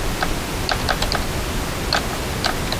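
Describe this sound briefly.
Computer keyboard being typed on: faint, irregularly spaced keystrokes.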